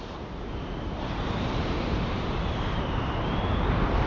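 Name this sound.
wind noise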